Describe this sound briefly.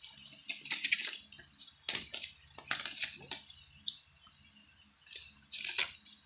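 Paper inserts and a promotional booklet rustling and flapping as they are leafed through by hand, in irregular crinkles, over a steady high hiss.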